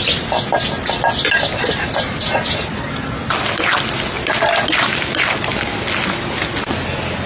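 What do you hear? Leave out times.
Meat and onion sizzling loudly in a hot wok while being stir-fried, with a ladle scraping and clicking against the pan, in two stretches split by a short silent gap.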